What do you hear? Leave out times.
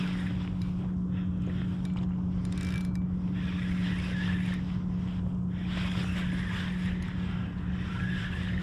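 Spinning reel being cranked to retrieve a lure, its gears whirring in uneven spells, over a steady low hum.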